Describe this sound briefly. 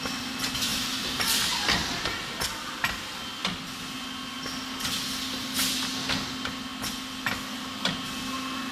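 Chocolate ball lollipop making machine running.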